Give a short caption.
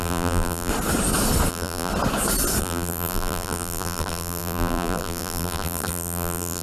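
Railway carriage wheels running on a curve, heard from an open carriage window: a steady rumble with irregular clicks over the rail joints and a high squeal that comes and goes as the wheel flanges rub against the curving rail.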